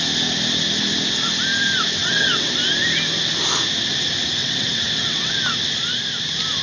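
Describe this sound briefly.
Steady forest insect chorus, a continuous high drone, with scattered short chirps and a few brief, sharp high squeaks over it.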